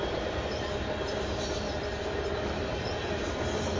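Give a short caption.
Freight train's tank cars and covered hopper cars rolling past: a steady, continuous rolling of steel wheels on rail.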